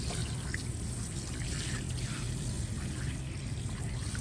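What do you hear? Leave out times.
A knife working through fish on a plastic cutting board.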